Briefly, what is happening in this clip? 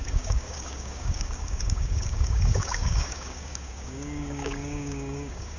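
Kayak being paddled on calm water: paddle splashes and drips with irregular knocks and clicks against the plastic hull.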